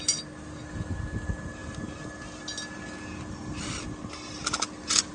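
Gusty wind buffeting the microphone over a steady machine hum, with a few short clicks and clinks about half a second in and again around three and a half to four and a half seconds in.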